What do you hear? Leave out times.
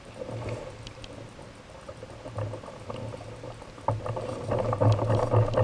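Water sloshing against a kayak hull, with repeated bursts of a low mechanical hum from a Daiwa Lexa baitcasting reel being cranked against a hooked chinook salmon.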